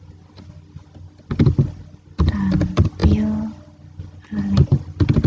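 Computer keyboard being typed on, loud clusters of rapid key clicks starting about one and a half seconds in, as letters are entered in a code editor. A short wavering pitched sound mixes in about two and a half seconds in.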